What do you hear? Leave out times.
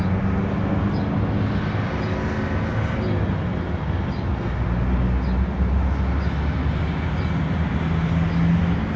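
Steady outdoor traffic noise: a low road rumble with the hum of car engines running. A few faint short high chirps come in and out above it.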